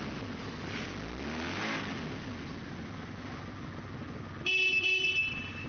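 1997 Honda VF750 Magna's V4 engine revved once with the throttle, then idling steadily. About four and a half seconds in, the motorcycle's horn sounds two short beeps over the idle.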